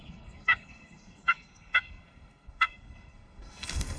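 Four short, sharp turkey calls, each less than a second apart, followed by a rustling noise near the end.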